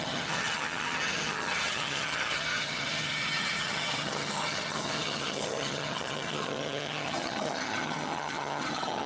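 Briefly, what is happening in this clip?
Vintage off-road motorcycle engines running hard, with a buzzing tone that keeps rising and falling in pitch as the throttle is opened and closed through the gears.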